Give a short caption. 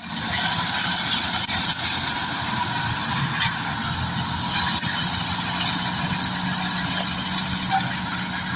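Farm tractor engine running steadily while it pulls a rotary hay tedder across the field.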